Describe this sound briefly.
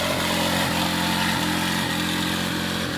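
Small single-cylinder lawnmower engine running steadily as it drives a home-built go-kart, its pitch shifting slightly up and down.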